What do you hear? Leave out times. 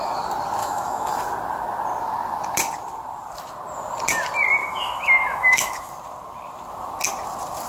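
Pruning shears snipping through thin cramp bark (Viburnum opulus) stems: eight sharp clicks in two runs of four.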